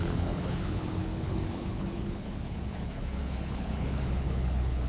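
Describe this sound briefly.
Road traffic.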